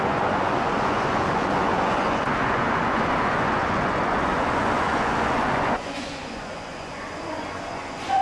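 Loud, steady running noise of an electric train moving on the track, cutting off sharply about six seconds in. Quieter station ambience follows, with a brief chime tone near the end.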